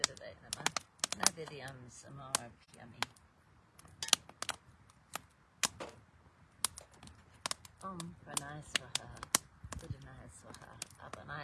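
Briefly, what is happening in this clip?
Wood fire crackling in a havan fire pit as it catches.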